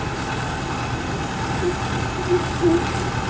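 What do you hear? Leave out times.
Kubota DC-93 combine harvester's diesel engine running steadily as the tracked machine reverses slowly.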